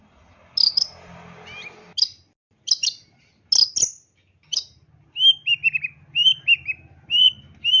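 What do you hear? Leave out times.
Long-tailed shrike (cendet) singing: a run of sharp, high chirps.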